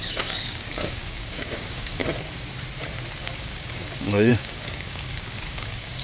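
Outdoor background with a bird chirping near the start and a person's brief exclamation about four seconds in.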